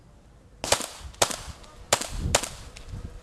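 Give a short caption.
Pistol shots fired in quick strings during a practical shooting course of fire.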